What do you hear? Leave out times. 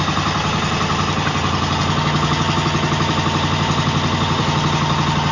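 Small fishing boat's engine running steadily with a fast, even beat.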